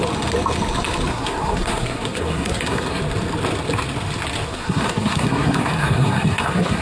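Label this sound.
scuba bubbles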